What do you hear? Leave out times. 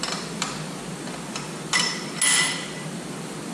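Sparse metallic clicks and clinks of hand tools working the head bolts on a Detroit Diesel 3-53 cylinder head as it is drawn down.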